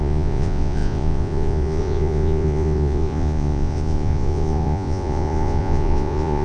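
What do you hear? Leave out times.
Hyderabad Metro train (Hyundai Rotem electric multiple unit) running at speed, heard from inside the carriage.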